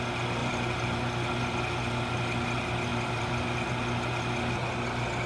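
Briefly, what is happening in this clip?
Steady mechanical hum of running glove box equipment: a constant low tone with overtones under a hiss, the hiss shifting abruptly in level a few times.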